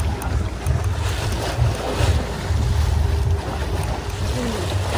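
Wind buffeting the microphone on a fishing boat at sea: a gusty low rumble over the wash of water.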